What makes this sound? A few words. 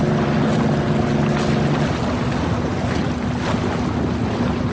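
boat motor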